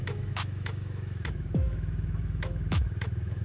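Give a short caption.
Motorcycle engine running steadily while riding.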